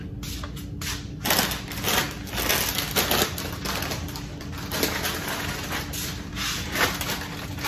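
Plastic snack wrappers crinkling and rustling in irregular bursts as small packets of cookies are handled and put into a basket.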